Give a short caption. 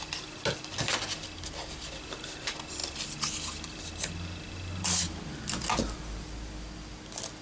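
Cardstock rustling and sliding, with irregular small clicks as thin metal cutting dies and paper pieces are handled and laid on an acrylic cutting plate.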